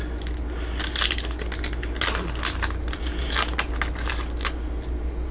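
Foil booster-pack wrapper of a Yu-Gi-Oh Maximum Gold pack crinkling and being torn open by hand, in many short, irregular crackles over a steady low hum.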